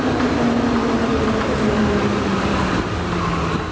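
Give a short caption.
Alstom NS-93 metro train braking into a station, heard from inside the car: the traction motor whine falls steadily in pitch as the train slows.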